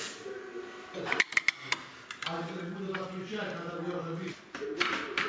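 MIG welder arc hissing and crackling at the start, the hiss fading about a second in. Metal clicks and knocks follow, with a steady humming tone in the middle and more knocks near the end.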